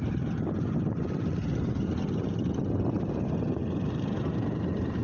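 Steady low rumble of a motorcycle riding along, with wind rushing over the phone's microphone held out on a selfie stick.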